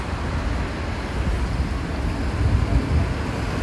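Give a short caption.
City street traffic noise, steady.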